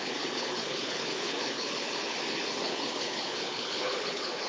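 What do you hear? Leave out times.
Outdoor forest ambience.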